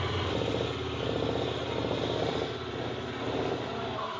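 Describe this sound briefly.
Heavy off-road trial trucks' diesel engines running hard under load, the sound shifting abruptly a couple of times.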